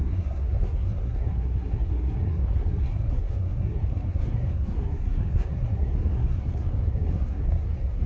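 Steady low rumble of a Nissan NV350 van driving along a road, heard from inside the cabin: engine and tyre noise with no distinct events.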